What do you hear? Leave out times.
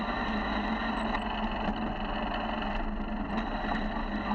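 A 50cc four-stroke motorized bicycle engine runs steadily while the bike is ridden over rough grass ground. There are a few short knocks from bumps along the way.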